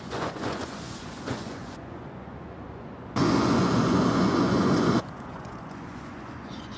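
Canister gas stove burner hissing steadily under a small metal pot for about two seconds, starting and stopping abruptly; it is the loudest sound. Before it, soft rustling and clicks of gear being handled.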